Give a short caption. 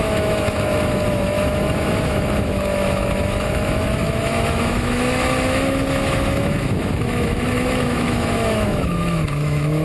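Minisprint race car's engine heard from on board at racing speed on a dirt oval.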